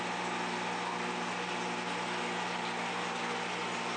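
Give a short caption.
Steady electric hum of an aquarium's wet/dry sump filter and its high-flow return pump, with an even hiss of running water.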